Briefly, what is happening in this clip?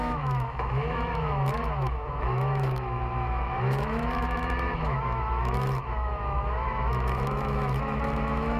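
Yamaha YXZ 1000 UTV's three-cylinder engine driven hard, loud, its pitch climbing and dropping back again and again as it is revved up through the gears and lifted off.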